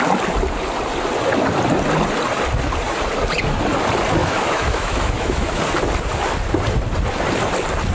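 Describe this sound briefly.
Steady rush of river current around a moving canoe as it runs through a shallow riffle, with wind buffeting the microphone.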